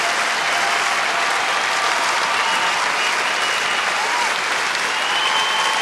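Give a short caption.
A large concert-hall audience applauding steadily, a dense and even clapping.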